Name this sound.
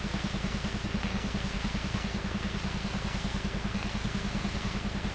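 film soundtrack noise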